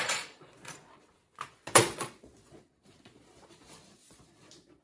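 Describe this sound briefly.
A mound of chrome sockets and wrenches being poured from a cardboard box onto a workbench: a long, dense clatter of steel on steel.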